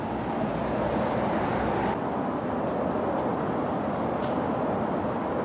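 Steady road traffic noise, with a few faint clicks.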